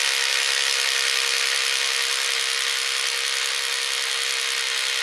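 Electric drill running at a steady speed, its bit boring a hole into a wall.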